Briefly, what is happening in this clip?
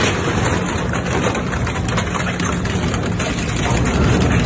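Twin-shaft shredder with hooked blades crushing and tearing a white panel.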